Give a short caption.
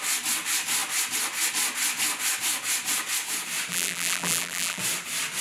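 An angle grinder with a sanding disc runs against a block of wood, its whine dipping and recovering as it bites.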